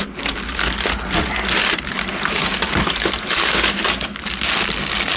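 Clear plastic bag crinkling and rustling as it is handled and pulled off, with irregular crackles throughout and one sharp knock about two and a half seconds in.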